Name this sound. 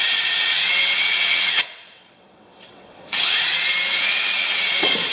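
power drill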